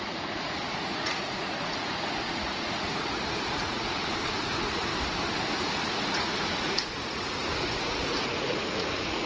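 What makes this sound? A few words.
river rapids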